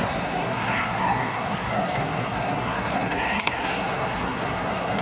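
Steady rushing background noise, with a few light clicks of a metal serving spoon against steel dishes a little past the middle.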